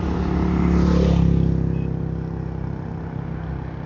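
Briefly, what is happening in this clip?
Cars passing one after another on a road, about five pass-bys, each swelling in and fading out with tyre and engine noise.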